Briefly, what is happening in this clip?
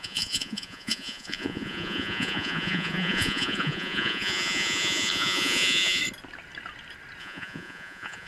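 Scuba diver breathing underwater.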